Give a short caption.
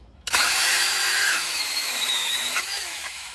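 Cordless power saw cutting through white plastic pipe.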